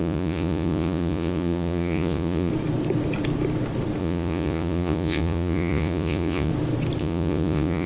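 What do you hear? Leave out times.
A person chewing and biting into a beef hamburger close to the microphone: scattered soft mouth smacks and clicks, a few sharper ones, over a steady low hum.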